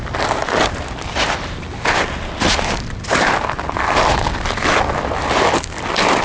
alt reddevitz: strand - the city, the country & me: soundwalk at the beach, part 2
the city, the country & me: october 3, 2010
Middelhagen, Germany